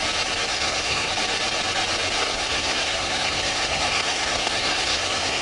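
Steady hiss of static from a ghost box, a radio scanning rapidly through stations.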